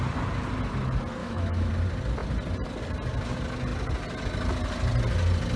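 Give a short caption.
Street traffic noise from cars and vans passing on town roads, in several short clips joined by abrupt cuts and louder after the first cut.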